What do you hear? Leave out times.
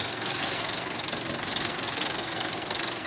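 Four-cylinder diesel engine of a Mahindra 585 DI tractor running steadily at low revs as the tractor moves off slowly.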